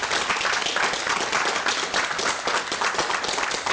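Audience applauding: many people clapping in a loud, steady, dense patter of claps.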